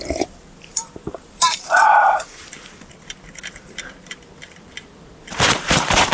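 A few light clinks of a small metal camp pot being handled, with a short ringing clank about two seconds in. In the last second and a half, loud, continuous rustling and crinkling of nylon tent fabric and a backpack being handled.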